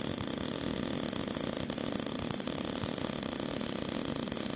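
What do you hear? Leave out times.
Miller-Matic 185 MIG welding arc laying a long bead with the wire feed speed set too low, a dense crackle with constant spitting and sputtering pops. The sputter is the sign of too little wire for the voltage.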